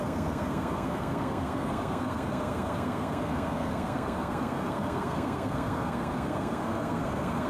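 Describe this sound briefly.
Steady cabin noise of an Embraer ERJ-145 in its climb after takeoff: the drone of its two rear-mounted Rolls-Royce AE 3007 turbofans mixed with the rush of air.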